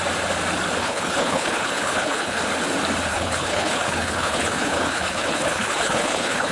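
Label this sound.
stream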